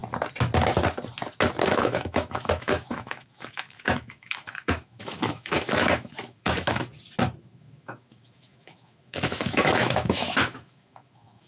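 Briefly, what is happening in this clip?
Cardboard craft-kit boxes being handled, slid across a table and set down: a run of short scrapes and knocks.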